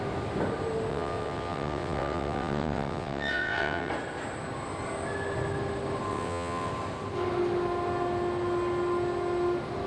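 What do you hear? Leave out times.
Car assembly plant machinery running.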